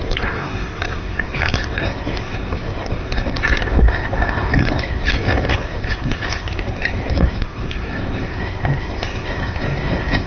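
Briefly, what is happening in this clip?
A person chewing and eating food close to the microphone: irregular wet clicks, crunches and mouth sounds scattered throughout, with food picked up by hand.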